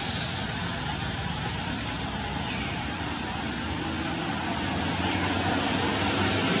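Steady rumble and hiss of motor traffic, with a low engine hum that grows a little louder about two-thirds of the way in.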